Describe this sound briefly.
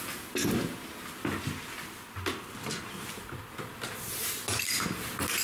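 Footsteps on bare wooden stair treads: irregular knocks and clicks.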